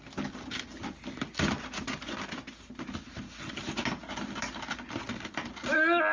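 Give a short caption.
Cardboard and plastic packaging of a 10-inch Funko Pop box rustling and crinkling as the figure is worked out of it.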